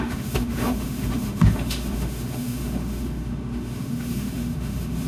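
A towel rubbing over a small roasting pan as it is dried by hand, with a few light knocks and one sharp knock about one and a half seconds in, over a steady low hum.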